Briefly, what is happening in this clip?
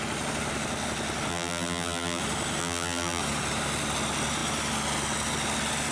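Kubota M6040 tractor's diesel engine running steadily under load as it works a flooded rice paddy on steel cage wheels.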